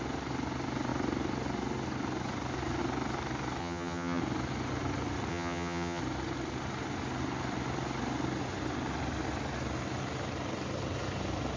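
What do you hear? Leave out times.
Helicopter standing on a helipad with its engines running and main and tail rotors turning.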